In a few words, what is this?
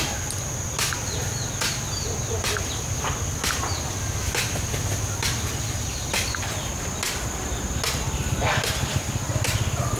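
chopping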